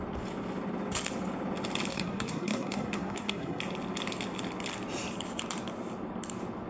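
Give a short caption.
Crisp biscuits being snapped and broken apart by hand, a continual run of small crunching cracks, over a faint steady hum.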